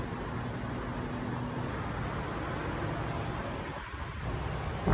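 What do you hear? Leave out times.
A car running at low speed with steady mechanical noise.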